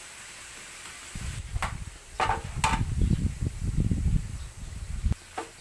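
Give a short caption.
A metal ladle clicking and scraping in a steel wok.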